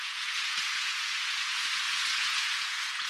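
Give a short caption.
Soft ocean waves washing and lapping: a steady hiss of moving water that swells gently.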